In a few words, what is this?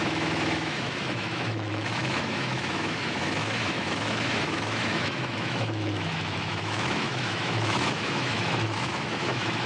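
car engine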